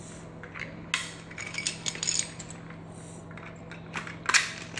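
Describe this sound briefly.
Plastic toy building bricks clicking and clattering as they are handled and pressed together, a scatter of short sharp clicks.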